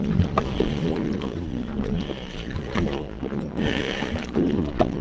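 Wind and sea water washing around a small boat while a spinning reel is cranked to bring a hooked kingfish up on a jigging rod, with small clicks and a short burst of hiss about four seconds in.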